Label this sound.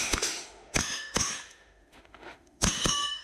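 gunshots and steel targets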